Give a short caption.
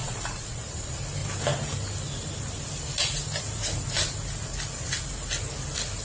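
Metal tongs clinking against a ladle and an aluminium wok of simmering squid soup: scattered sharp clinks.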